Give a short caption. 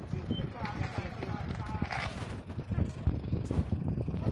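Toyota Land Cruiser Prado 4x4's engine running at low revs as it crawls down a rocky ledge, with people's voices in the background.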